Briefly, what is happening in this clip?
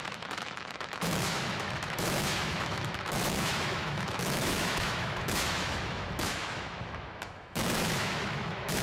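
Daytime fireworks display.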